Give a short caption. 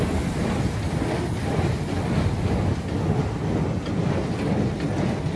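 New Holland 377 small square baler running empty off the tractor's PTO with a steady, rhythmic mechanical clatter, the tractor engine running under it. It is being run up after a service to check that it works.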